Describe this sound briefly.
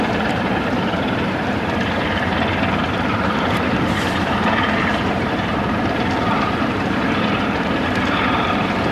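Steady, unbroken drone of the car ferry Suzuran's engines and machinery, heard across the water as the ship gets under way.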